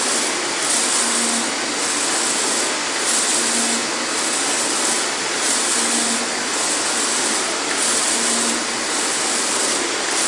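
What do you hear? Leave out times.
UV flatbed printer running.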